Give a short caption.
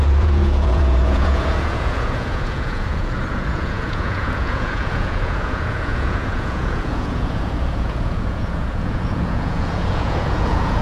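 Road traffic going by on a two-lane road: a steady low rumble of passing cars.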